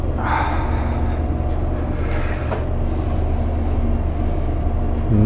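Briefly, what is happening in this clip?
Steady low hum of commercial kitchen ventilation.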